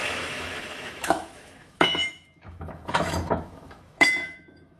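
Cut pieces of an aluminium alloy wheel rim and a steel bench vise being handled: four sharp metal clanks about a second apart, each ringing briefly. A rush of noise dies away in the first second.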